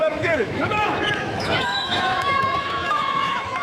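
Basketball sneakers squeaking on a hardwood court during play, with a few ball bounces and spectators' voices in a large hall. A steady high tone runs through the second half.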